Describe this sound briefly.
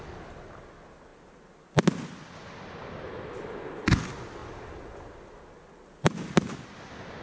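A 55 mm firework candle firing silver rain peony shots.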